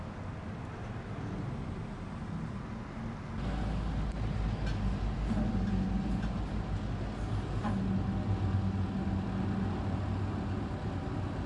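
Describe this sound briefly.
Flatbed tow truck's engine running as its winch pulls a crashed car up onto the tilted bed.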